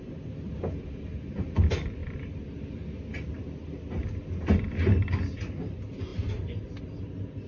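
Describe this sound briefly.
A red Meitetsu train rolling slowly past on the adjacent track, heard from inside a stationary train's driver's cab: a steady low rumble with scattered clunks of wheels over the rails.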